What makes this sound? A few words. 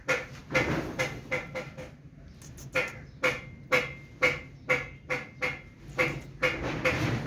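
animal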